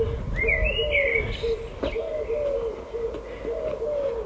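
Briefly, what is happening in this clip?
A dove cooing over and over in short low phrases.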